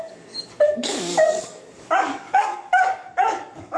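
Dog whining and yelping in short, high-pitched cries, coming about three a second in the second half, with one breathy, rasping burst about a second in: the excited crying of a dog greeting an owner it has missed.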